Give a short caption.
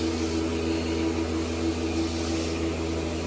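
Hot-water carpet extraction machine running steadily as the cleaning wand passes over carpet: a constant motor drone under the hiss of suction at the wand.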